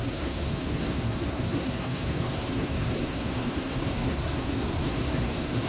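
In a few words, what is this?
spray gun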